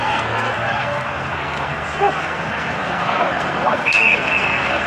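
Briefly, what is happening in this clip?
Indistinct shouting and calls from players and onlookers at an Australian rules football match.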